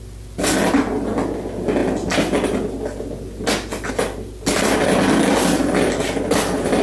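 A cat pawing at a plastic Turbo Scratcher toy: rattling and scraping with sharp clicks, starting about half a second in and running in bursts with two short pauses.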